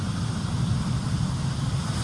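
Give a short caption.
Ocean surf breaking and washing up the beach, with wind rumbling on the microphone.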